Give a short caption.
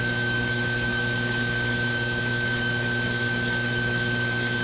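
Steady electrical hum and hiss with a constant high whine above it: the recording's own noise floor, with no other sound.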